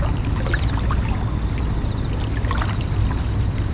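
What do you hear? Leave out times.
Small waves of a lake lapping against a rocky shoreline: a steady low rumble with soft scattered splashes, and a faint high pulsing chirp underneath.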